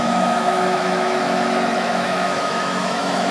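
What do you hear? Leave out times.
Handheld hair dryer switched on suddenly and blowing steadily, a rushing of air with a thin high whine over it, used to blow wet acrylic pour paint across a canvas.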